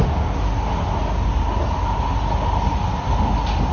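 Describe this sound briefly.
Interior of an SMRT C151A metro car (Kawasaki & CSR Sifang) running along the track: a steady low rumble of wheels on rail with scattered light knocks, and a motor whine that slowly falls in pitch.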